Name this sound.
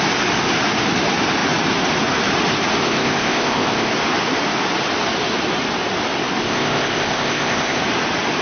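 wind and waves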